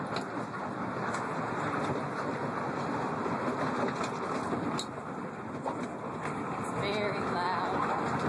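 Horse transport container rolling over a ball-bearing loading floor: a steady bumpy rumble with scattered clatter and knocks. A brief wavering pitched sound comes in about six and a half seconds in.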